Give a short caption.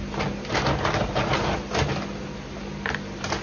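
Paper carrier bags and clothing being rustled and handled, with irregular crinkles and small clicks over a faint steady hum.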